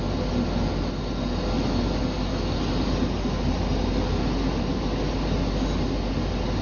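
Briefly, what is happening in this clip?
Stainless-steel rotary drum dry-cleaning machine for chili peppers and spices running: a steady rumbling drone of the turning drum and its drive.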